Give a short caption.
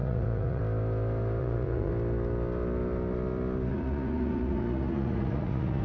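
A 1999 Suzuki SV650S's V-twin engine pulling hard through the gears.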